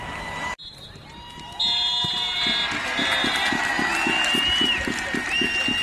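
Referee's pea whistle blowing short blasts for full time from about one and a half seconds in, over crowd noise. A steady run of low thuds about three a second runs underneath, and the sound drops out briefly about half a second in.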